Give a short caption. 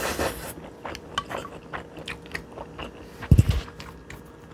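A person eating spicy stir-fried instant noodles close to the microphone.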